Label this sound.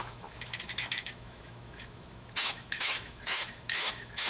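spray can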